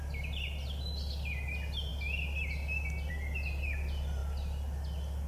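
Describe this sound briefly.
Small birds chirping and singing in quick, short notes, with a steady low hum underneath.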